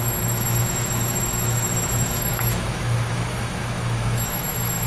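Electroluminescent (EL) wire inverter giving off a steady high-pitched whine from the high-frequency drive that lights the wire's phosphor. About halfway through it cuts off with a click as it is unplugged, then starts again about a second and a half later.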